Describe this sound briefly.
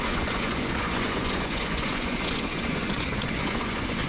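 2021 Giant Reign full-suspension mountain bike ridden downhill on a dirt and gravel trail: a steady rush of tyres on dirt, with frequent knocks and rattles as the bike runs over roots and rocks, and wind buffeting the microphone.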